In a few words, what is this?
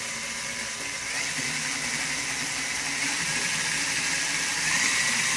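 toy motor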